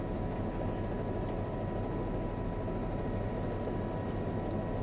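Steady engine and rotor noise of a helicopter, heard from on board, with a faint steady high tone running through it.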